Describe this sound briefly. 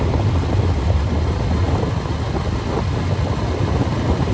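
Steady wind rush and road noise from a vehicle moving at speed along a highway, with a continuous low rumble.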